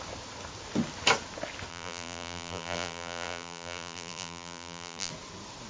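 A few sharp wooden clicks and knocks, spaced a second or more apart and the loudest right at the start, from a stick-built bow-saw frame being lifted and handled and its cord-and-toggle tensioner twisted.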